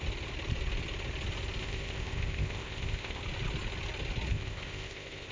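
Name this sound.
tractor engine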